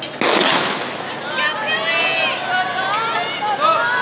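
Starting pistol firing to start a 400 m hurdles race: one sharp shot about half a second in, with a short echo after it.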